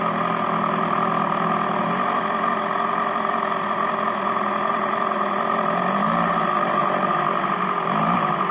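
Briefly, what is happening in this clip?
BMW S1000RR's inline-four engine running steadily at low revs while the bike creeps along at walking pace.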